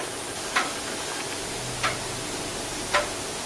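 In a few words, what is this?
ticking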